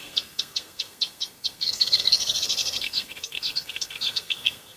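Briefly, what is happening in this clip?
Marsh warbler singing: a fast, varied run of high chattering notes and trills, broken by a few short pauses.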